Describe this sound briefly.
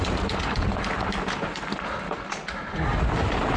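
Wind buffeting the microphone of a ride camera on a mountain bike moving along a trail, with tyre and trail rumble.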